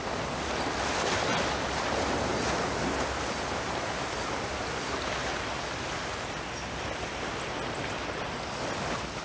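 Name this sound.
sea waves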